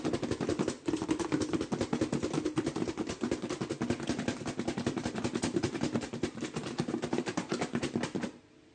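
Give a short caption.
A plastic food container holding seasoned whole fish, covered with a plastic cutting board, shaken hard to coat the fish.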